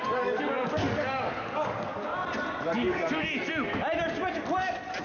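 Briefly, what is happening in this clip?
Broomball game in an indoor ice rink: players and bench voices shouting over one another, with frequent sharp knocks and slams from brooms and the ball striking the ice and boards, echoing in the arena.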